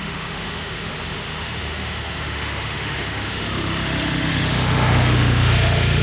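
A motor vehicle's engine running nearby, a low hum that grows steadily louder from about one and a half seconds in and holds near its peak toward the end, as if the vehicle is approaching.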